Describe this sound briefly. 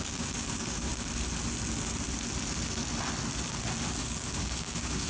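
New York strip steak frying in a hot nonstick skillet: oil and foaming butter sizzling steadily around the steak, thyme sprigs and garlic cloves, with occasional small pops.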